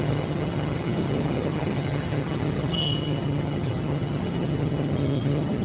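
Steady low rumble of road traffic passing on the street below, with a brief high squeak about two and a half seconds in.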